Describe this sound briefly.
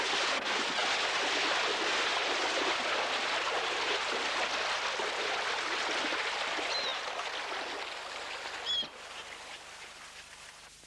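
Water splashing and rushing around a small wooden rowboat as it is pushed off the shore into the water, with a few knocks.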